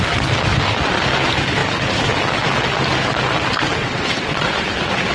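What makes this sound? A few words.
rain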